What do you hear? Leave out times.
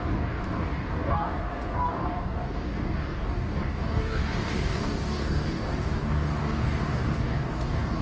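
Steady road traffic on a wide city avenue: a continuous rumble of cars and buses, with passing vehicles swelling up and fading several times.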